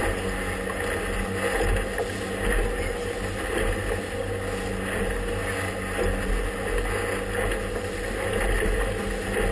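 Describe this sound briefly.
Motorboat engine running with a steady drone as the boat travels through choppy water, with occasional thumps of the hull meeting the chop.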